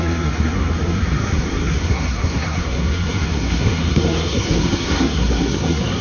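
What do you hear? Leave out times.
Cat 323GC excavator's diesel engine running steadily under load with its hydraulics working, a deep continuous rumble with a few light knocks from the machine.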